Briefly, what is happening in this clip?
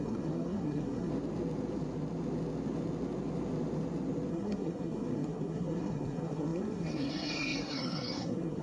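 Steady cabin roar of an Airbus A320-family jetliner in cruise, the engine and airflow noise heard from a window seat.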